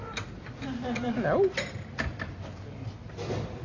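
Scattered sharp clinks and rattles, several over a few seconds, with a short voice-like sound about one and a half seconds in.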